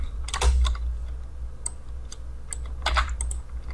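Computer keyboard typing: a scattering of irregular, fairly light keystrokes over a faint low steady hum.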